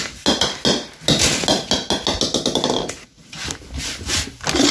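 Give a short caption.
Rapid, irregular clicks and knocks of a small dog scrabbling on a tile floor after its ball.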